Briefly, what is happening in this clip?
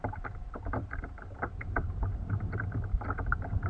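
Choppy water slapping and splashing against the hull of a pedal kayak under way, many small irregular splashes, over a low rumble of wind on the microphone.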